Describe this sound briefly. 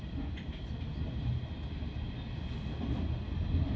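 Hanshin Main Line electric train running at speed, heard from inside the front car: a steady rumble of wheels on rail with faint ticks.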